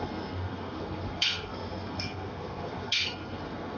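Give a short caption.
Hammer blows on a steel driver, seating a new exhaust valve seat insert in a cylinder head.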